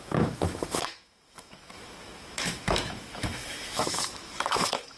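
Camera handling noise: bumps and knocks as the camera is carried and set down on a wooden floor, with the sound cutting out briefly about a second in. Later come scattered light taps and a quick cluster of clicks as a bare foot moves around a glass bathroom scale.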